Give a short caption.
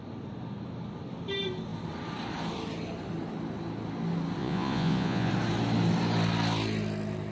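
Road traffic passing on a highway, vehicles going by one after another.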